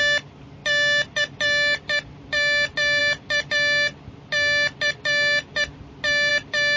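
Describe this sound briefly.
Homebrewed Morse code practice oscillator sounding a steady tone through its buzzer, keyed on and off with its micro switch in short dots and longer dashes, in groups with brief pauses.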